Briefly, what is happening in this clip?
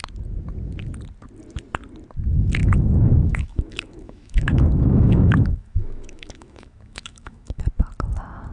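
Wet mouth sounds right at the microphone: quick clicks and smacks of the lips and tongue, scattered throughout.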